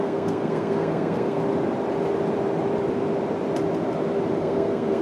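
Cabin noise inside a moving city bus: a steady rumble of engine and road with an even hum from the ventilation, and a couple of faint ticks.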